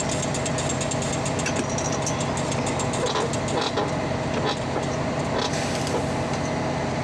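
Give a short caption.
A work truck's engine running steadily.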